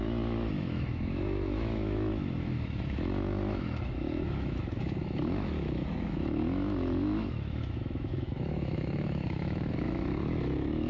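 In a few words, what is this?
dirt bike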